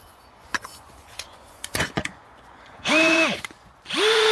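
A few clicks and knocks as an auger bit is fitted into a cordless drill's chuck, then the drill is run free twice: a half-second spin-up and wind-down about three seconds in, then from about four seconds in a steady whine at constant speed.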